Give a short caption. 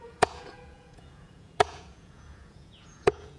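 A heavy cleaver chopping a dressed rooster on a wooden log chopping block.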